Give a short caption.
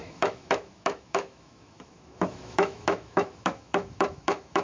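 Paintless dent repair tap-down.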